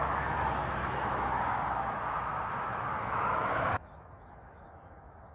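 Steady rushing noise of road traffic that cuts off suddenly about four seconds in, leaving a quiet background with faint, high bird chirps.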